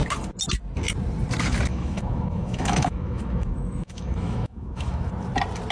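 Close-up food handling: crackles, rustles and a few sharp clicks as a burger bun is pulled apart and a crispy fried-chicken burger is squeezed and lifted, over a low steady rumble.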